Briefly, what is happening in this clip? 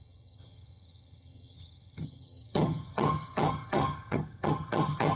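Soft-faced mallet striking the handle of a screwdriver held in a corroded screw head on an aluminium door frame.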